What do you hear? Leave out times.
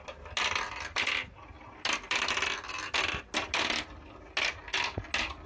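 Small balls rolling and clattering down a plastic marble-run tower: quick clicks as they drop onto chutes and curves, and rattling runs through the tubes and funnels.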